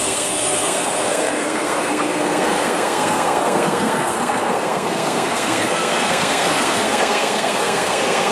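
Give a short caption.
Train running past on the track: a steady, loud rolling noise of wheels on rail throughout.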